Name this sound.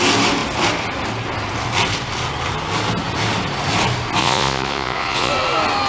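monster truck engine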